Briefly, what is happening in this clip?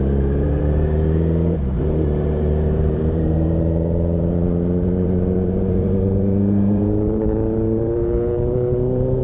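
Kawasaki ZX-10R's inline-four engine running with its dB killer removed, so the exhaust is loud. The bike accelerates.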